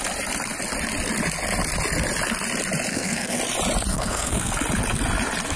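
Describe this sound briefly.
Water pouring from a hose outlet and splashing down onto the surface of a fish tank in a steady rush. The falling water keeps the tank oxygenated.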